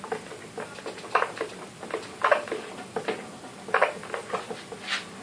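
Short, irregular scratching and scraping strokes of a hand tool boring pilot holes for screws into the wooden baffle of a subwoofer box, around the speaker's frame.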